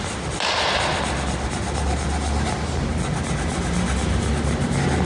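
Pencil hatching on paper on a drawing board: faint, quick scratching strokes laying down shading tone. One sharp click about half a second in is the loudest sound.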